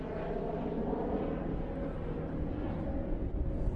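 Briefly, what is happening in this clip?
Propeller airplane flying over, loud.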